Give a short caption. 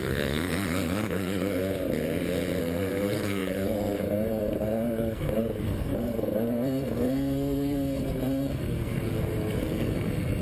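Off-road racing dirt bike engine heard close up from the rider's helmet. The engine is under hard throttle, its pitch climbing and dropping again and again as the rider accelerates and shifts gears.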